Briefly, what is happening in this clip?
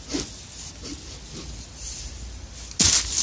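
Soft footsteps rustling through dry forest litter.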